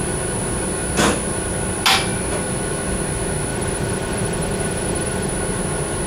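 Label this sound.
car climate system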